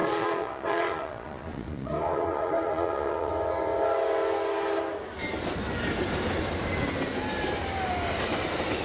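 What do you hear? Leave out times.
Amtrak passenger train led by GE P42DC locomotives sounding its horn in a series of blasts for a grade crossing.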